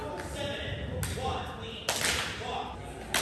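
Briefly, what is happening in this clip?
Cheerleaders' hits on the sprung practice floor and hands as they run a dance routine.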